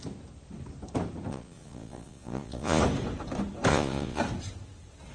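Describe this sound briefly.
Irregular knocks and clunks of hands and tools working on a kit aircraft's riveted aluminium fuselage, about a dozen in all.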